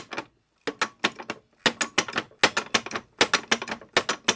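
Craftsman 3-ton hydraulic floor jack being pumped by its handle: a rapid run of sharp metallic clicks and clacks, several a second, getting busier about half a second in. The jack is cycling properly after being refilled with oil and having its fill plug burped to let out trapped air.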